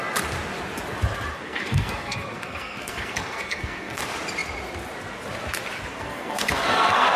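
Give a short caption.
Badminton rally.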